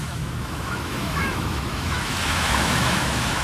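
Ocean surf breaking and washing up the shore, the wash swelling louder about two and a half seconds in. Low wind rumble on the microphone underneath.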